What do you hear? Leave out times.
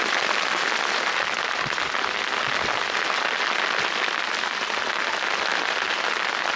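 Steady rain falling on flooded rice paddies: an even hiss made of many fine drop hits.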